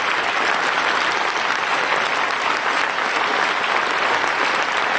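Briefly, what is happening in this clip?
A large audience applauding steadily throughout.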